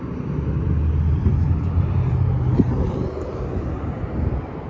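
A vehicle's engine rumbling, swelling about half a second in and easing off after a few seconds, with one sharp click a little under three seconds in.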